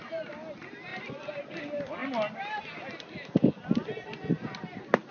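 Chatter and calls of spectators and young players, several voices overlapping without clear words. A few sharp clicks cut through: one at the start and two close together near the end.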